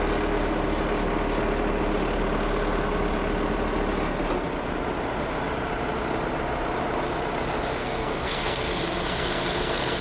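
Yanmar compact tractor's diesel engine running steadily while the front loader works. From about two-thirds of the way in, a loud rushing hiss joins it as the raised bucket tips gravel out.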